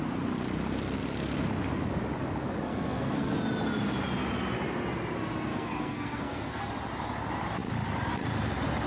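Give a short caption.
Road traffic going by and growing louder.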